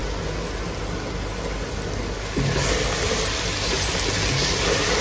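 Onions and a garlic, ginger and green-chilli paste sizzling in hot oil in a frying pan, a steady hiss that grows louder about two and a half seconds in as the mixture is stirred.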